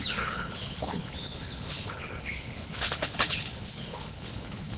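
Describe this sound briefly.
Long-tailed macaques giving scattered short, high squeaks and grunts, mixed with small clicks and scuffs.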